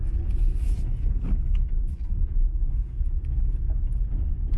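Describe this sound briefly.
Steady, loud low rumble of a car driving on the road, with faint scattered clicks and knocks; it stops abruptly.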